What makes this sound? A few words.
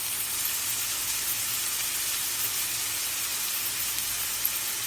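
frying food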